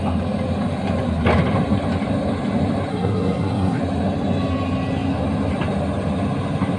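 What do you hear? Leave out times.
Diesel engine and hydraulics of a Hyundai 215L crawler excavator running under load as it digs and swings its bucket.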